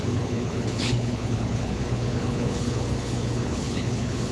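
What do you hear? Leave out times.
Steady mechanical hum of refrigerated glass-door freezer cases.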